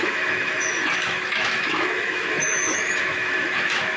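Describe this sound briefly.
Paper plate (thali) making machine running steadily with a constant hum, pressing plates in a repeating cycle.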